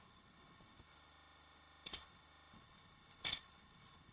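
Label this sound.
computer mouse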